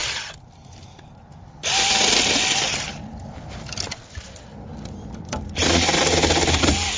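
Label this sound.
electric saw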